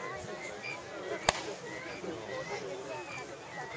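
Spectators chatter near the microphone while a single sharp crack of a musket shot rings out from the battle line about one and a half seconds in.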